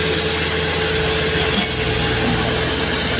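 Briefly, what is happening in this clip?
Diesel engines of an excavator and a loaded Mitsubishi Canter truck running hard under load while the excavator's bucket pushes the truck up a muddy slope.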